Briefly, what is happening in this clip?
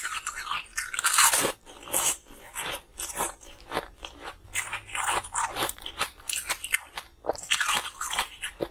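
Close-miked biting and chewing of frosty, pastel-coloured, waffle-shaped ice pieces.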